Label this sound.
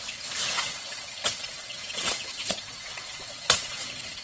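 sugarcane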